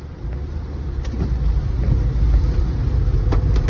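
Low rumble of a car heard from inside the cabin, coming up about half a second in and growing steadily louder, with a few faint clicks.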